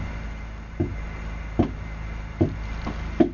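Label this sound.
wood knocking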